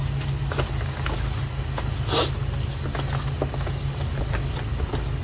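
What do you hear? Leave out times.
Wet feathers being pulled by hand from a scalded chicken carcass: scattered small ticks and crackles over a steady low hum.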